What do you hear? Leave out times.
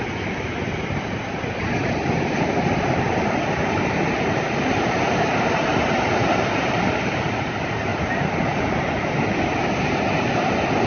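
Small waves breaking and washing up on a sandy beach.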